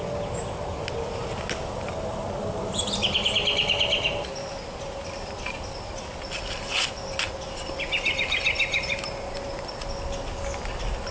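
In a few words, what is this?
ferro rod, birds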